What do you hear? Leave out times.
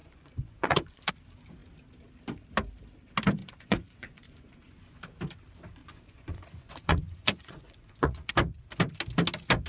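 Hailstones hitting a truck's roof and windshield, heard from inside the cab.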